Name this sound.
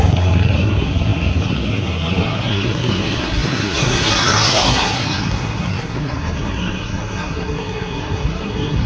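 motorcycle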